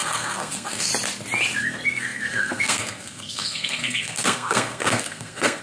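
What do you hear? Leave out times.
Plastic bubble wrap crinkling and rustling as it is pulled off a cardboard box, in many short sharp crackles.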